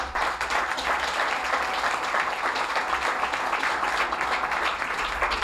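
Audience applauding, a dense patter of many hands clapping that breaks out suddenly and holds steady throughout.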